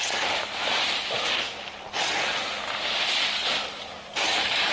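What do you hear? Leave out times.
Dry leaves and twigs rustling and crunching in irregular bursts close to the microphone.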